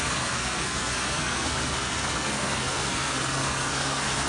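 A vehicle driving through deep floodwater: a steady low engine hum under the continuous rush and splash of water thrown up around the wheels.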